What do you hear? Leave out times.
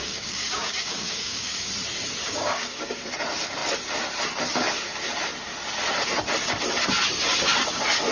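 Compressed air hissing from an air hose's blow gun in long continuous blasts as dust is blown off the back of a tractor.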